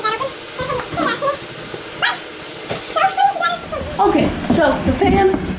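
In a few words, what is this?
car engine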